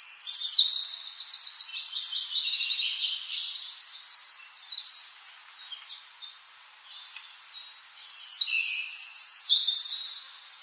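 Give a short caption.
A songbird singing in rapid high trills and warbled phrases, coming in several bursts with quieter stretches between them.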